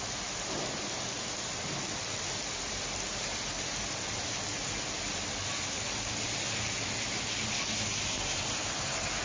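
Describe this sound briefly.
Steady rain falling on a wet asphalt road and pavement, an even hiss of drops on the wet surface.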